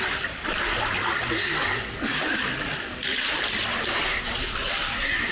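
Running water splashing and trickling, an uneven wash that rises and falls every second or so.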